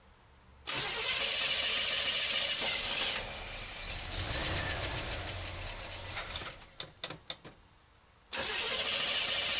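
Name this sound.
car engine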